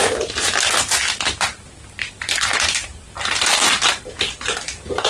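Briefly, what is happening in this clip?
Crumpled packing wrapping being pulled out of a new handbag and handled, crinkling and rustling in irregular bursts.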